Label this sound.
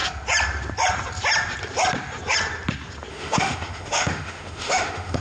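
dog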